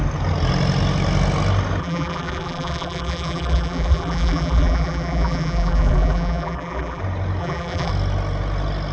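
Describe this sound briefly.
1942 Silver King Model 41 tractor's engine running steadily as the tractor is driven along a road.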